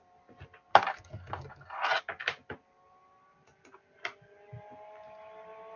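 Clicks and knocks of computer typing and mouse clicks: one loud sharp click about a second in, a quick cluster of clicks around two seconds, and another click near four seconds. A faint steady hum runs underneath.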